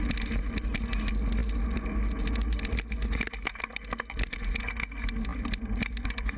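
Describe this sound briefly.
Mountain bike riding a dirt singletrack, heard through a handlebar-mounted GoPro: loud, steady rumble of wind and vibration on the microphone, with many small jolts and rattles from the bike over the rough trail.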